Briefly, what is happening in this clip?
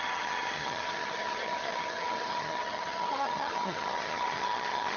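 Handheld hair dryer blowing steadily on a dog's wet coat, a constant rush of air with a thin steady whine running through it.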